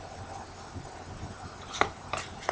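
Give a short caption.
Hockey trading cards being handled and flipped through by hand.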